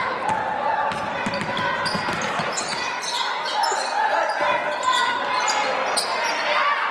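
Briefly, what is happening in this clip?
Live basketball game sound in a large gym: a basketball bouncing on the hardwood floor amid spectators' and players' voices, all echoing in the hall.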